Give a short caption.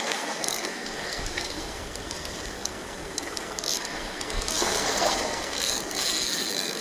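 Steady rush of river water below a dam spillway, with a few faint clicks and knocks from a spinning reel being cranked against a heavy fish.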